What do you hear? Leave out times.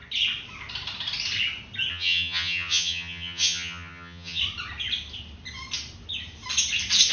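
Budgerigars chattering: a continuous run of quick, high chirps and warbling notes.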